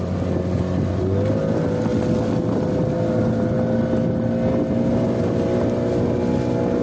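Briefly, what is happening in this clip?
Fishing boat's engine running steadily under heavy wind noise on the microphone.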